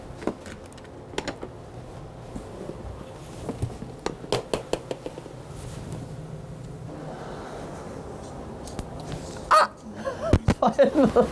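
Handling noise as a bedspread is pulled off a bed: soft fabric rustling with scattered light clicks and knocks. Near the end a loud sudden sound, then several sharp knocks.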